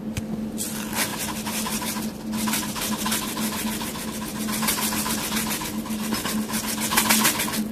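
Sesame seeds shaken from a shaker onto a bowl of noodles: a fast, even rattle of light ticks, about seven or eight a second, that stops near the end, over a steady low hum.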